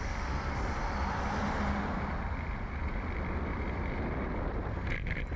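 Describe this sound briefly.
Bicycle riding noise picked up by a bike-mounted microphone in a furry windshield: a steady low rumble of wind and tyres on the road.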